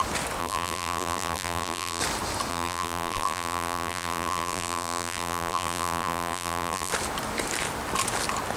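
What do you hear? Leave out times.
Footsteps on a gravel and dirt path, a steady walking run of sharp crunching steps.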